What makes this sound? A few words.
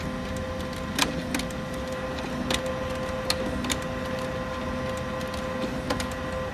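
laser printer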